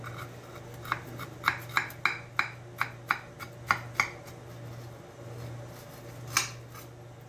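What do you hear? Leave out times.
Kitchen knife cutting through crisp toast and clicking against a ceramic plate.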